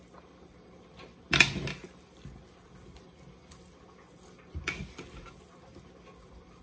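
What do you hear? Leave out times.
Cooked chicken breast being pulled apart by hand: scattered wet squishes and small clicks, with a few sharp knocks against the dish.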